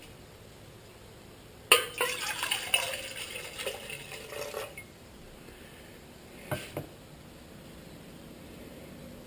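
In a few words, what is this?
pouring water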